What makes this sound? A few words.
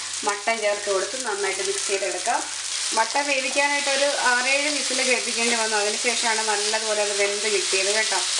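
frying pan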